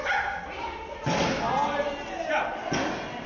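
Voices in a large echoing hall, broken by two sharp, loud thuds, the first and loudest about one and a half seconds in and the second about a second and a half later.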